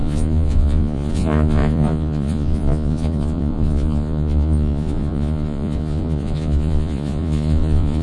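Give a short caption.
Steady low rumble inside a car driving on a rain-wet road, from tyres and engine, with a few brief swishes.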